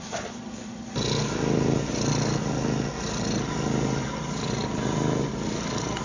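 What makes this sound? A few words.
cat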